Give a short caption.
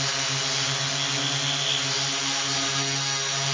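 Multirotor drone's electric motors and propellers running steadily, picked up by the camera riding on the aircraft: a constant buzzing hum made of many even tones, with a faint high whine that comes and goes.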